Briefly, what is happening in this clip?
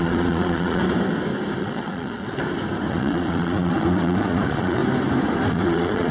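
Diesel semi-truck hauling a shipping-container trailer over a potholed dirt track, its engine running and growing steadily louder as it draws closer.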